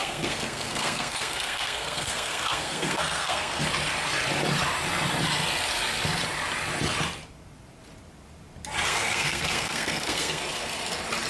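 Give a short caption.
Small electric motor and gears of a Märklin H0 model locomotive running along the track: a steady whir with scattered clicks.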